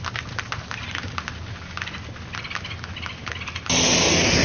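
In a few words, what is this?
pressure washer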